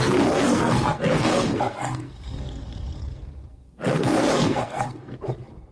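The MGM studio logo's lion roar: three loud roars, two close together at the start and the third about three and a half seconds in, with a quieter growl between them.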